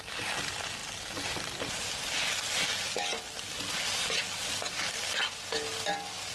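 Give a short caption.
Metal spatula scraping and clinking against a metal wok as rice and scrambled egg are stir-fried, over a steady sizzle of frying. The scrapes and taps come again and again throughout.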